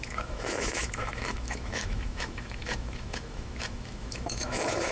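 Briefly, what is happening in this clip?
Close-up eating sounds of spicy glass noodles: chewing.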